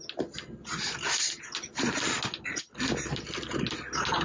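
A woman laughing quietly in short, breathy bursts.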